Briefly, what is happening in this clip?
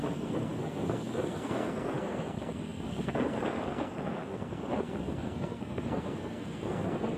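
Wind rushing over the microphone of a moving motorcycle, with the engine and road noise of the ride running steadily underneath.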